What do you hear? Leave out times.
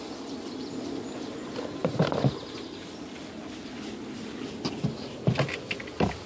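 A mass of honey bees humming steadily in a plastic storage tote full of cut-out comb.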